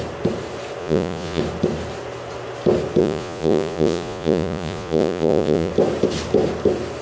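Pen tapping and knocking against an interactive whiteboard's surface while handwriting: a string of irregular short taps, with pauses between the strokes.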